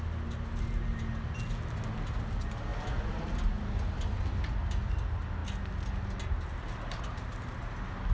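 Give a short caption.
Harley-Davidson Tri Glide trike's V-twin engine idling with a steady low hum.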